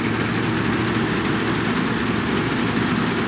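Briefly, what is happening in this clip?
Claas Lexion combine harvester running while cutting wheat: a steady low engine hum under a continuous wash of machinery noise.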